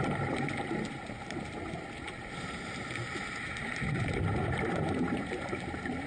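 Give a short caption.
Scuba diver's regulator underwater.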